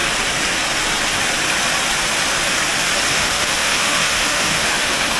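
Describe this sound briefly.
Stream water rushing and splashing over rocks: a steady, even hiss.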